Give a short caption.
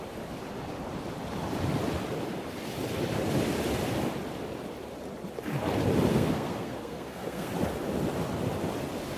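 Sea water rushing and splashing along a moving boat's hull, with wind buffeting the microphone.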